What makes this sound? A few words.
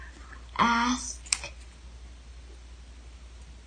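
voice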